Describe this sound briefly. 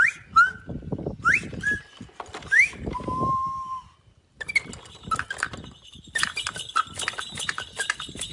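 Bird-like whistled chirps with quick rising glides.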